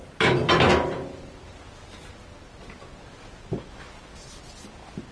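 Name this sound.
metal tool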